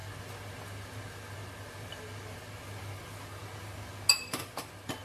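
Steady low hum, then, about four seconds in, a quick run of sharp ringing clinks and one more just after: a spoon knocking against the stainless steel pot and ceramic bowl while prawns are added and stirred in.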